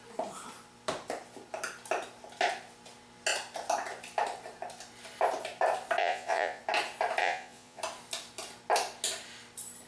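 A spatula scraping and knocking against a food processor bowl: a long irregular run of short taps and scrapes, several a second, as the pureed corn is scraped out into a saucepan.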